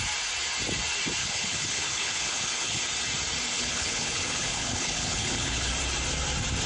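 Steady hiss of steam from a 7F steam locomotive standing while being prepared for its first run, over a low rumble that grows a little louder in the second half.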